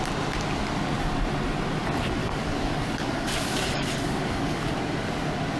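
Rustling and a few light clicks of clothes and gear being handled and rolled on the floor, over a steady low room hum, with a short louder rustle about three seconds in.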